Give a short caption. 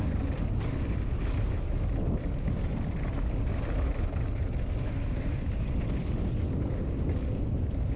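Wind rushing over the microphone with heavy rumble from a mountain bike running down a dirt trail.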